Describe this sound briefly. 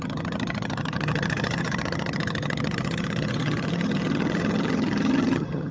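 Honda Magna V4 motorcycle engine pulling away, its pitch rising as it accelerates.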